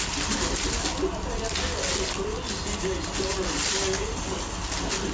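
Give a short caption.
Plastic bubble wrap crinkling and crackling in irregular bursts as kittens scramble and pounce on it, with a feather toy rustling over it. A faint low wavering voice-like sound runs underneath.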